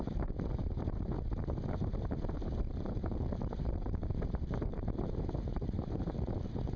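Wind buffeting the microphone of a camera on a moving bicycle: a steady, loud, low rush with no break.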